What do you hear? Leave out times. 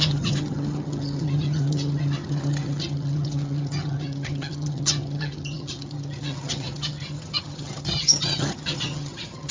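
A flock of zebra finches feeding together, with short wing flutters and sharp pecking ticks throughout.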